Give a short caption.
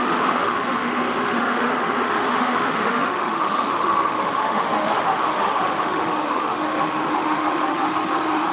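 Radio-controlled scale construction machines running: a steady mechanical whine and rumble of drive motors and gearboxes.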